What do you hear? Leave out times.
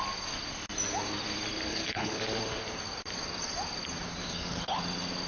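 Gibbons (Hylobates) calling from the rainforest canopy.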